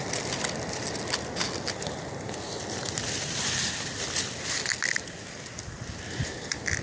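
Dry dead grass stems rustling and crackling as fingers push through them, with a short louder cluster of sharp crackles about five seconds in.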